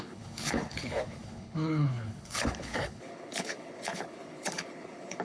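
Kitchen knife chopping scallions into long lengths on a wooden cutting board: sharp, unevenly spaced knocks of the blade against the board, several seconds apart at times and closer together at others.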